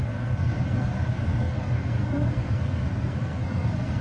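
Steady low mechanical hum with two faint, steady whining tones above it.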